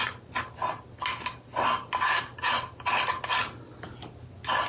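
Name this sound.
brush strokes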